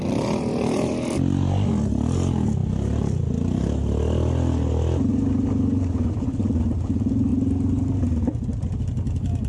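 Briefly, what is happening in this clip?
ATV engines running and revving.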